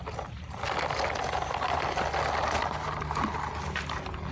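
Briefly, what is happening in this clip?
Hands handling a plastic toy dump truck on gritty dirt: crunching and scraping of grit under its wheels and body, with scattered light plastic clicks and knocks.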